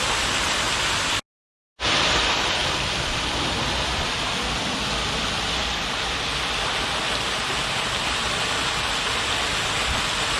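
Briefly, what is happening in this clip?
Lake fountain jets falling back onto the water, a steady hiss of splashing spray.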